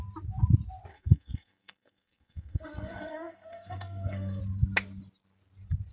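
Domestic chickens calling, with one drawn-out call of about two seconds in the middle that falls slightly at the end. Loud low thumps and rumble come and go around it, the loudest in the first second and a half.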